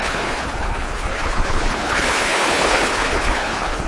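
Wind rushing past the microphone, with uneven low buffeting and a hiss that swells about two seconds in.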